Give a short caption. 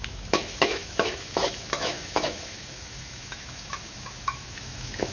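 Metal spatula scraping and clacking against a steel wok as chopped shallots and garlic are stir-fried, over a steady sizzle of hot oil.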